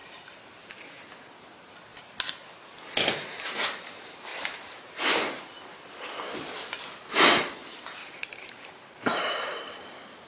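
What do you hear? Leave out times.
A hobby knife cutting through packing tape and paper wrapped around a steel bar: a few faint ticks.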